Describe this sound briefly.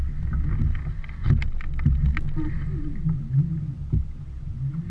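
Small sailboat under way.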